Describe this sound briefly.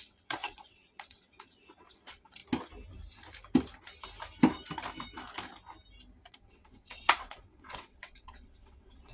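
Hands handling a plastic toy and its cardboard box: irregular clicks, taps and rustles of plastic on cardboard as the plastic tie holding the toy in the box is worked loose.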